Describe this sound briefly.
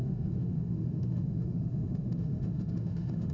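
Steady cabin noise of a Boeing 777-200 in flight, heard from a window seat: a constant low rumble of the engines and rushing air.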